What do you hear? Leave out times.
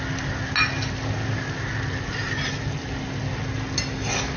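A metal spatula knocking against a steel kadhai a few times.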